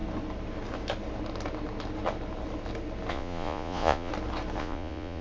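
Steady low room hum with a few faint, irregularly spaced clicks and light handling noises, the most distinct one a little past the middle.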